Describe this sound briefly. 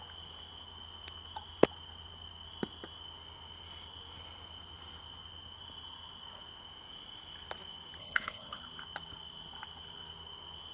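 Crickets chirping steadily in fast, even pulses.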